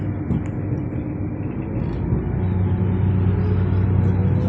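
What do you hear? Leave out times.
Tram pulling away from a stop.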